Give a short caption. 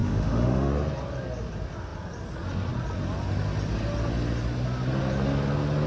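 Road traffic heard from a bicycle in the bike lane.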